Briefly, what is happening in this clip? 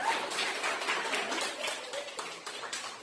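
A class of students applauding.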